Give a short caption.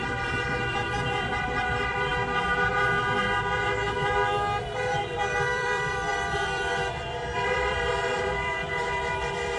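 Many car horns honking at once from a long line of cars, held and overlapping into a steady din: celebratory honking after a football victory.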